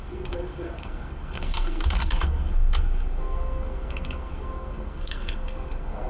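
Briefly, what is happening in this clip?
Computer keyboard and mouse being used: irregular clicks and key taps, scattered and uneven, with short pauses between them.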